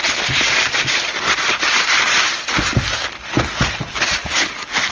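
Kitchen paper towel rubbing and scuffing over the plastic housing of a Ryobi 36V battery chainsaw, a continuous crinkly scratching with a few light knocks in the middle.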